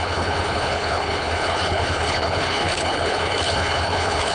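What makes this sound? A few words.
freight train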